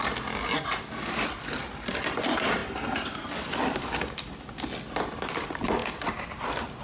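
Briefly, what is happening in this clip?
Sheets of paper rustling and crinkling as they are handled, with scattered sharp taps and clicks from a translucent plastic document folder.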